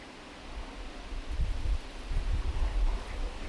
Gorzów Wlkp Zamoście ul.Wawrzyniaka, Gorzów Wielkopolski, Polska - Railway station and scrap metal purchase.
Old railway station on the south side of the Warta river. There is the scrap metal purchase next to it. The recording comes from a sound walk around the Zawarcie district. Sound captured with ZOOM H1.
lubuskie, RP, 13 August, 13:05